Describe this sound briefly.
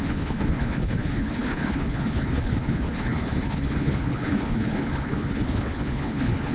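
Boat engine running steadily under way, with a constant rush of wind and water over it.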